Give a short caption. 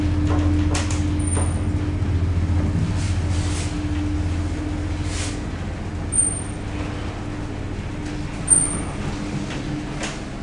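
A 1972 Haushahn passenger elevator, modernized by Schindler, in motion, heard from inside the car.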